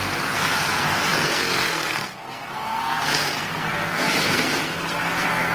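Tractor-mounted mower running steadily as it cuts through brush and crop stubble, with engine drone under the noise of the cutting head. The level dips briefly about two seconds in.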